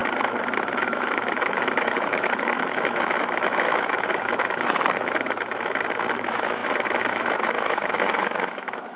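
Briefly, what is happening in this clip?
Yamaha Fazer YS250's single-cylinder engine running as the motorcycle rides along, mixed with road and wind noise.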